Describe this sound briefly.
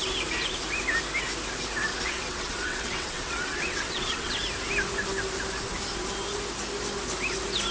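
Outdoor evening chorus of birds and insects: many short chirps and quick whistled glides.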